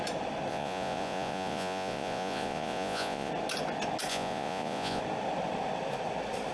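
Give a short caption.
A steady machine hum with about ten short, light metal clicks scattered through it, as bolts and parts are handled at a car's front wheel hub and steering knuckle.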